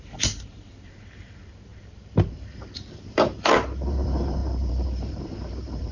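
Four sharp clicks as the knob on the gas-fired Stirling engine's base is pressed, the last and loudest followed by a low steady rumble for about two seconds, typical of the burner igniting briefly.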